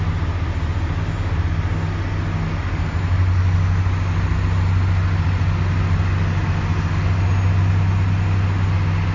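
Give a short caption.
Heavy diesel road-construction machinery, dump trucks and a cold-milling machine, running with a steady low rumble.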